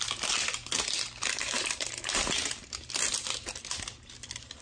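The crinkly outer wrapping of an LOL Surprise doll ball being peeled and pulled off by hand, rustling and crinkling in quick irregular bursts that grow quieter near the end.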